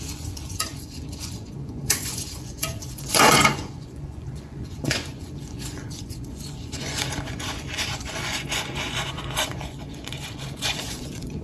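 Handling noise from making a flower arrangement: a few small clicks of floral shears cutting stems, and one sharp knock about three and a half seconds in, the loudest sound. In the second half comes a soft rustling of greenery as stems are pushed into the vase.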